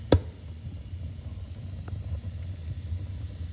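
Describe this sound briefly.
Wood fire burning, with scattered sharp crackles and pops over a steady low rumble.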